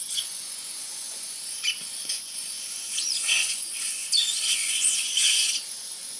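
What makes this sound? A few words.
dental suction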